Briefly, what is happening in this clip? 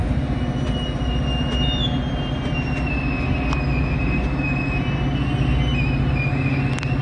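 Metra commuter train of bi-level gallery cars pulling out and rolling past, gathering speed.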